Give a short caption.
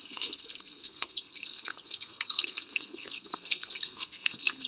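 Crispy fried bottle-gourd fritters crunching as they are broken apart by hand and chewed: a steady scatter of quick, sharp, crackly clicks.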